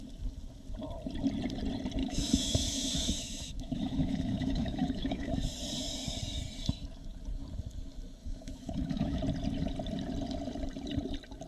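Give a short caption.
Scuba breathing heard from inside an underwater camera housing.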